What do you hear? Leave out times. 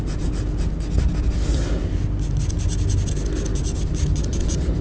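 Pencil scratching on paper while sketching lines, with a few brief pauses between strokes.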